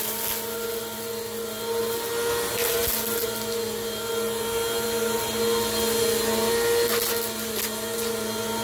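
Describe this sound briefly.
Bissell PowerForce Compact upright vacuum cleaner running with a steady motor hum.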